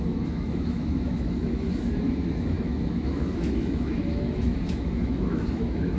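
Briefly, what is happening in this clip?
London Underground S7 stock train running at speed, heard from inside the carriage: a steady rumble of wheels on rail.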